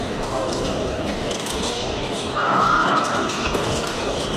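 Fencing-hall ambience: a low steady background murmur with scattered sharp clicks and squeaks from bouts going on at other pistes, and a short steady tone about two and a half seconds in.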